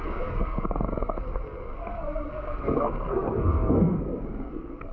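Muffled rushing and gurgling of pool water heard through a camera held underwater, with a few faint muffled voices and a quick run of clicks about half a second in; it cuts off abruptly near the end.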